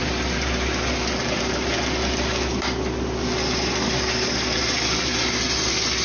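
A Lego Toy Story train, not powered as originally sold but fitted with a 9-volt train motor, running steadily along plastic 9V track. The running noise grows louder in the second half, and there is one sharp click about three seconds in.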